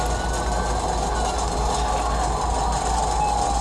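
Steady rumbling road and engine noise of a car driving at highway speed, with a faint wavering tone above it.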